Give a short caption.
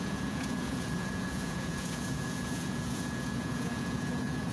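Inside a Volgabus 5270G2 city bus standing still, its Yuchai YC6L280N natural-gas engine idling with a steady low drone and a thin steady whine above it.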